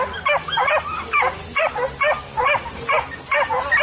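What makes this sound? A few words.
dog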